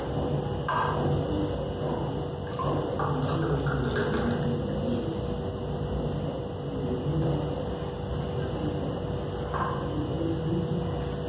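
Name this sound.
pot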